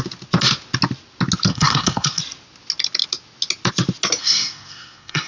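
Typing on a computer keyboard: quick, irregular runs of key clicks broken by short pauses, with two last taps near the end.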